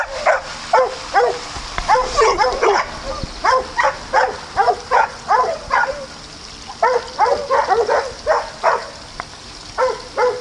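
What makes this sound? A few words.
dog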